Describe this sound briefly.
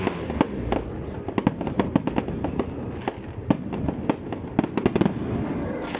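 Aerial fireworks popping and crackling.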